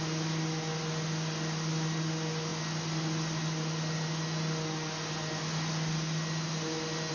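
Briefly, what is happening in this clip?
Electric orbital sander and its Festool dust extractor running steadily while sanding compressed charcoal off a wall: a constant hum with a steady hiss.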